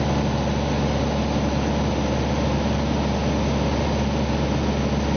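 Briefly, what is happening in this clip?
Single-engine light propeller aircraft heard from inside the cabin: the engine and propeller drone steadily in cruise flight, with a loud rush of air behind it.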